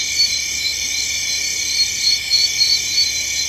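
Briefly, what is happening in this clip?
Night chorus of tropical-forest insects and frogs: several steady, high-pitched trilling layers, one of them rapidly pulsing.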